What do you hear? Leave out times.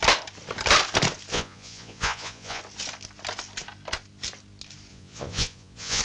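Irregular crackling.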